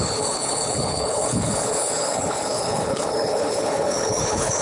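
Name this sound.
model airplane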